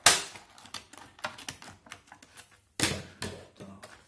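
Stiff clear plastic blister packaging being cut with scissors and pried open by hand: two loud sharp cracks about three seconds apart, the first the loudest, with smaller plastic clicks and crackles between them.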